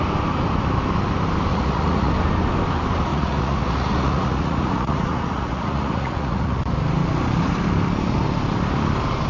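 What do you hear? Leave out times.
Motorcycle engine running at low speed in slow, congested traffic, with the noise of surrounding cars and motorbikes.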